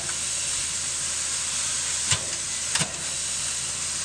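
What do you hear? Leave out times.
Steam locomotive venting steam with a loud, steady hiss.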